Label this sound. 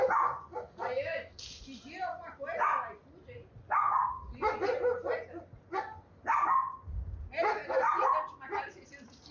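dog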